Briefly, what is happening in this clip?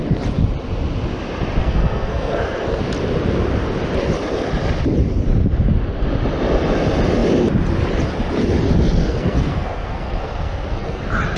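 Surf breaking and washing over a rock shoreline, with wind buffeting the microphone.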